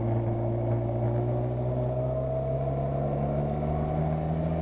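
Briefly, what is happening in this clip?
Benelli TRK 502 parallel-twin motorcycle engine idling at a stop.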